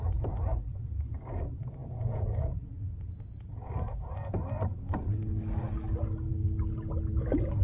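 Low steady rumble, typical of wind on the microphone, with scattered clicks and knocks from handling the rod and boat. A steady pitched hum joins for about two seconds past the middle.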